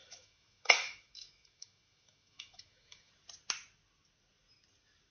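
A GoPro HERO10 Black's battery being inserted: a series of short plastic clicks, the sharpest about a second in and just before four seconds, with fainter clicks between.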